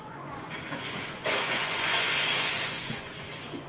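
A rustling hiss lasting about a second and a half, beginning over a second in, with faint voices before it.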